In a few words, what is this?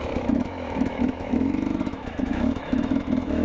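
dirt bike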